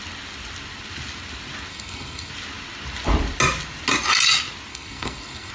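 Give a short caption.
Metal spoon scraping and clinking against a stainless steel frying pan as noodles are stirred and tossed.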